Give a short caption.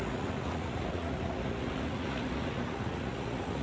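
Steady low drone of a large patrol ship's engines passing close by, over the hiss of its bow wash on the water.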